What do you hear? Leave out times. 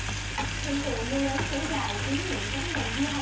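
Diced tomato sauce sizzling in a nonstick frying pan as a wooden spatula stirs it, with a few sharp clicks of the spatula against the pan.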